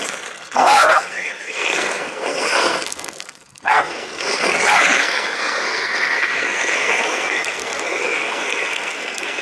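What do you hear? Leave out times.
RC buggy driving close by on loose gravel, its tyres spraying stones.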